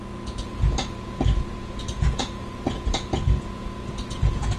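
Computer mouse clicking about ten times, several clicks in close pairs, as objects are selected one by one in Blender. A faint steady hum runs underneath.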